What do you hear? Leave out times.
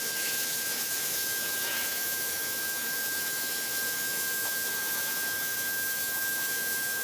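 Touchless automatic car wash machine spraying a car: a steady hiss of high-pressure spray over the hum of its pump motor.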